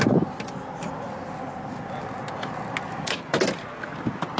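Sharp plastic clicks and knocks, scattered, with a cluster about three and a half seconds in, as the plastic trim panel around an electric car's front trunk is worked loose by hand.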